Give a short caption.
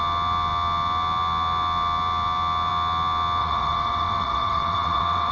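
A drone's motor and propeller whining steadily at a fixed pitch.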